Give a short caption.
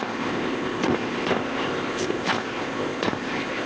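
Fireworks display.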